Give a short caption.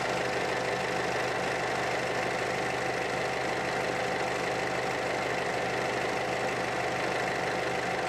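Small stationary diesel engine running steadily at idle with an even knock, its fuel just replaced to get rid of suspected water.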